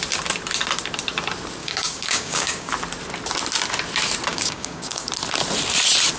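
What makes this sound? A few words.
parchment paper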